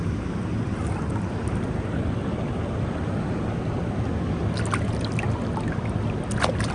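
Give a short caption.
Strong stream flow below a dam rushing over rocks, a steady rush of water.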